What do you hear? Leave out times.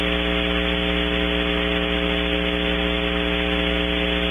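Steady electrical mains hum with a hiss over it from a wildlife nest camera's audio feed, unchanging throughout, with two faint brief ticks late on.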